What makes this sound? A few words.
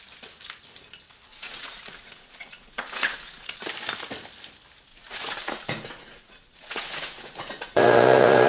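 demolition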